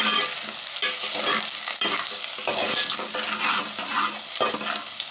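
Chopped onion frying in hot ghee, sizzling as it is stirred, with short strokes of the stirring about once a second.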